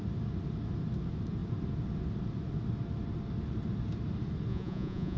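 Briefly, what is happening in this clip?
Steady cabin noise of a jet airliner in flight.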